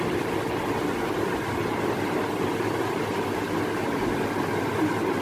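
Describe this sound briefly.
Steady background noise like a running fan.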